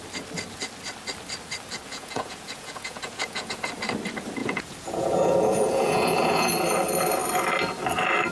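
Brass burner tube of an antique blowtorch being screwed into the brass tank fitting. Light, even ticking at about five a second, then about halfway a louder grinding scrape of brass threads that stops suddenly near the end.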